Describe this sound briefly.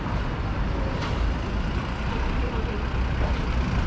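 Steady city street traffic: engines and tyres of passing vehicles.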